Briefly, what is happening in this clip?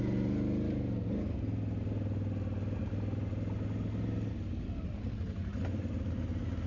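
Can-Am Renegade 800 quad's V-twin engine running under steady throttle as it ploughs through a muddy pond, water splashing against the machine.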